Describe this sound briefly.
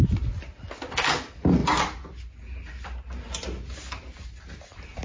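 A hotel room door being unlocked and opened: a cluster of sharp clicks and clunks from the latch and handle.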